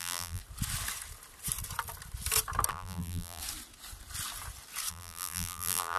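Rustling and swishing of blueberry bushes as a plastic berry-picking comb is raked through them, in repeated strokes about once a second, with low thumps underneath.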